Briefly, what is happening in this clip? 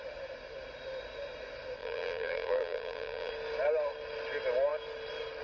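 CB radio receiver carrying weak, garbled voice transmissions that no words can be made out of, with steady whistling tones over static hiss. The signal is down in the noise level, the sign of a poorly working transmitting radio.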